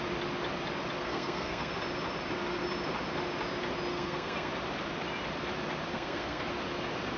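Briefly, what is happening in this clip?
Boeing 747 jet engines at takeoff power, heard from afar as a steady broad roar with a constant hum under it, swelling slightly as the jet climbs out.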